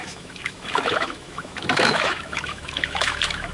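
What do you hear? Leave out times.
Water splashing in several short bursts.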